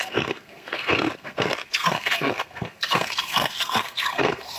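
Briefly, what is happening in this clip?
Close-miked eating sounds: a person biting, chewing and slurping pieces of green jelly.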